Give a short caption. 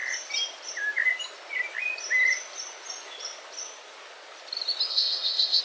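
Several birds singing over the steady rush of a small forest stream, its low rumble filtered out. Rows of quick high chirps run through it.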